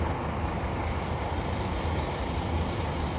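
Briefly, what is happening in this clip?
Steady low rumble of distant engines.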